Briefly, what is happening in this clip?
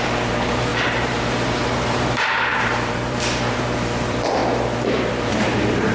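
Handling noises: a series of short knocks and rustles.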